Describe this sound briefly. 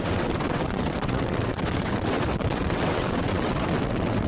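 Flex-wing microlight trike's engine running steadily.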